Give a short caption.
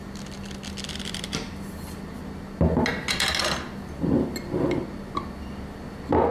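Metal screw-top lid being twisted off a glass jar, with scraping and rubbing sounds, and a few knocks as the lid and jar are set on the benchtop.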